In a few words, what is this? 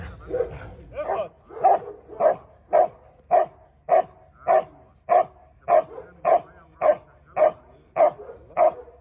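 dog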